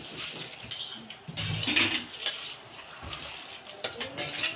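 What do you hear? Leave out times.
Clatter of steel kitchen utensils and sloshing water as red lentils (masoor dal) are washed by hand in a steel bowl.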